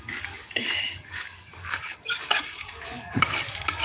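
Metal spoon scraping and tapping against a ceramic plate as beaten rice is scooped up, in a run of short scrapes and clicks.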